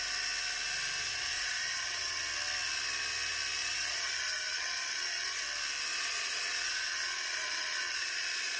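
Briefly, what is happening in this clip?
Cordless angle grinder running at full speed with a cut-off disc, cutting into a steel plate: a steady high whine whose pitch wavers slightly as the disc bites.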